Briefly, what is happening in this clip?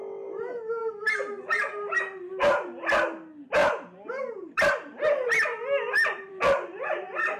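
A dog barking and howling in quick alternation.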